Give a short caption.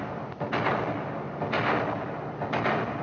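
Soundtrack of a promotional video starting.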